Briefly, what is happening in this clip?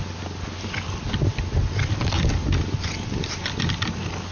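Domestic cat purring close to the microphone, with irregular wet clicks and smacks of licking and nibbling at a person's arm.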